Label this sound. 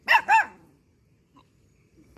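animal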